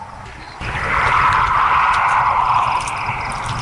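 A steady rushing, hiss-like noise over a low rumble. It grows louder about a second in and stops abruptly at the end.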